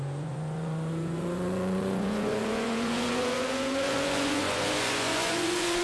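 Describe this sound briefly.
Twin-turbo R35 Nissan GT-R with an Alpha 18X kit making wide-open-throttle power pulls on a chassis dyno.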